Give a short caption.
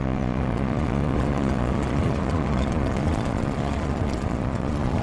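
City street traffic noise, steady and even.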